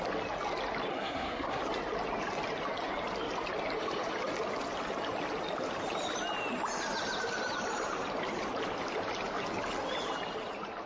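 Water running in a steady trickle and splashing, fading out near the end.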